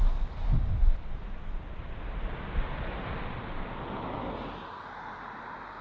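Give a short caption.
Jet airliner sounds over several cuts.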